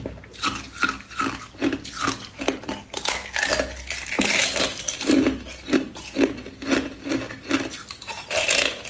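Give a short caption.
Thin clear ice being bitten and chewed close to the microphone.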